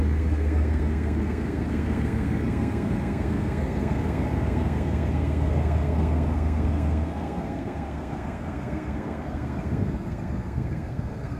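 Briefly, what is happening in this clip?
Vintage diesel locomotives running close by with a heavy low drone.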